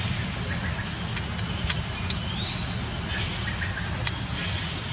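Outdoor woodland ambience: a steady low rumble under scattered bird chirps and a few short, sharp high calls, one rising in pitch about two seconds in.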